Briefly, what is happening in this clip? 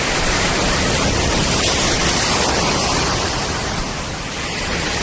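Small waves breaking and washing in shallow surf.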